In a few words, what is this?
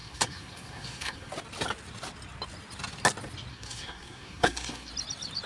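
bricks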